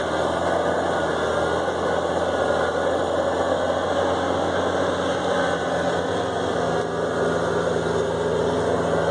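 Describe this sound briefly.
Diesel engines of a feller-buncher and a skidder running steadily, a constant low engine drone with no breaks.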